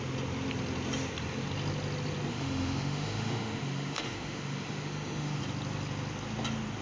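Suzuki Vitara 4x4's engine running at low revs as it drives through a rocky river, over a steady rush of river water. A single sharp click a little past halfway.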